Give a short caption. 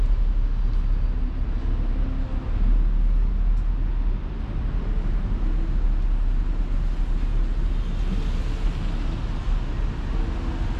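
City street traffic running steadily.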